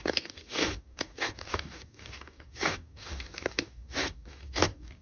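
Soft slime being squeezed and kneaded by hand, giving irregular crackling clicks and pops.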